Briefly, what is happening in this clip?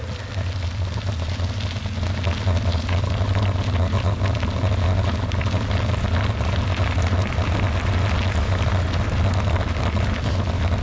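Steady low rumble of travel along a gravel road: tyres rolling on loose gravel with wind buffeting the microphone, and many small crackles of stones.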